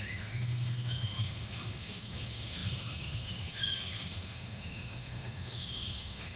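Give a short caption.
Outdoor ambience dominated by a steady, high-pitched drone of insects, with scattered short chirps over a low steady hum.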